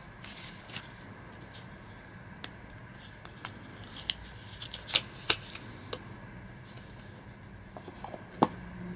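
Gloved hands handling the paper and cardboard packaging of an iPhone 12 box: soft rustling with scattered sharp clicks and taps. The three loudest taps come around the middle and near the end.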